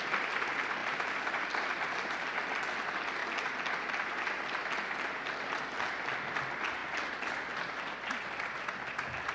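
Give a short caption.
Audience applauding, many hands clapping steadily.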